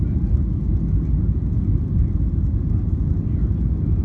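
Steady low rumble of a jet airliner's engines and rushing air, heard from inside the passenger cabin on final approach with the wing flaps extended.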